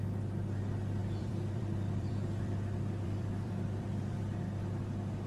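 Microwave oven running: a steady low electrical hum from its transformer, fan and turntable motor while it heats a plate of dried fryums.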